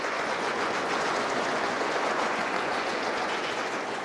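Audience applauding, a steady spell of many hands clapping that eases off slightly near the end.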